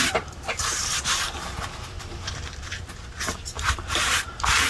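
Hands smoothing a Mod Podge-coated paper towel down onto a journal page: faint, soft papery rubbing strokes, one louder swipe near the end.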